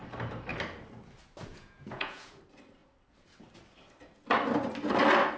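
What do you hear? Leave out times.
Thin bent wooden guitar side and the thin sheets layered with it being unclamped and lifted off a Fox-style side-bending form: irregular scraping, rustling and knocking of wood and sheet material.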